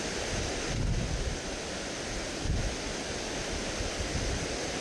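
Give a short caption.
Steady rushing of water pouring over a low dam spillway into the creek pool.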